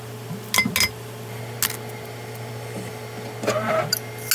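A few light clicks and knocks from the glass blender jar of frozen strawberries being handled, the sharpest one near the end, over a faint steady hum.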